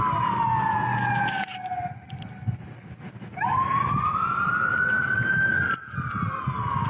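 Emergency siren wailing: its pitch slides slowly down, goes quiet briefly, climbs again from about halfway through, then slides down once more near the end.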